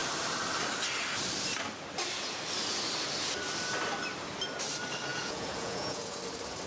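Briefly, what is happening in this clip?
Loud factory machinery noise with hiss and whirring.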